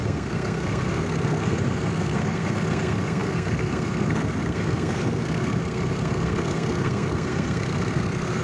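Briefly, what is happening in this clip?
Motorcycle engine running steadily while it is ridden along a wet road.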